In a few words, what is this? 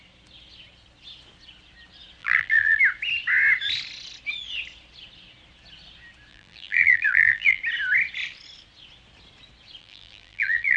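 songbird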